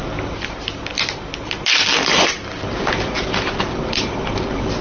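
A thin clear plastic blister tray of gummy candy being opened and handled, with crinkling and clicking. A loud crackle comes about one and a half seconds in, then a few small clicks as the gummy is pulled out of the tray.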